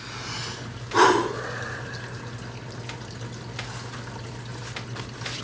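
Room tone in a restaurant dining room: a steady low hum, a few faint small clicks, and one brief louder noise about half a second in.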